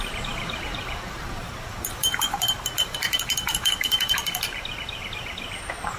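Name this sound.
glass jar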